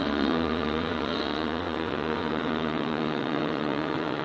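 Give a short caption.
Diesel engine of a Venus 3.0 Ultra self-loading concrete mixer running steadily.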